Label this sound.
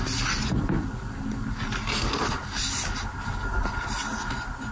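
paper pages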